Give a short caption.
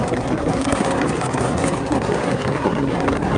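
The Raider 26 powerboat's 460 cubic-inch Ford big-block V8 running at a steady pitch, heard onboard over rushing water and wind buffeting the microphone.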